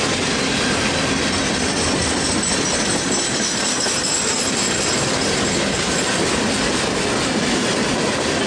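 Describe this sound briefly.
Freight cars of a rock train rolling past close by: a steady, loud rumble of steel wheels on rail with clickety-clack over the rail joints.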